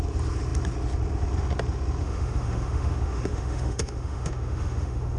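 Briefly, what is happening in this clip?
Snowmobile engine idling steadily with a few light knocks.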